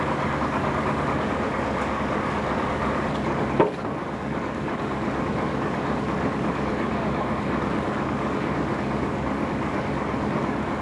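Crane truck's engine running steadily, with a single sharp click about three and a half seconds in.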